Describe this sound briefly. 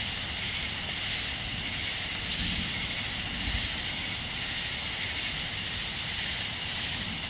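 Crickets chirping in a steady, fast-pulsing high trill.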